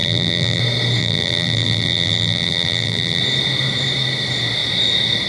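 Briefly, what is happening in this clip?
Night chorus of crickets: a steady high trilling.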